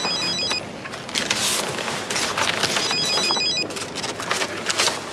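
Mobile phone ringtone: two short rings of rapid high-pitched beeping, about three seconds apart.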